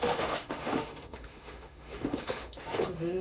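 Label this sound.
plastic drawers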